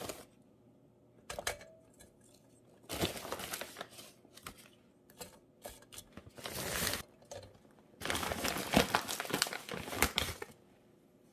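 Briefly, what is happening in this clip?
Plastic packaging crinkling and rustling in irregular bursts, with a few light clinks and knocks as frozen dumplings are set into a metal steamer pot.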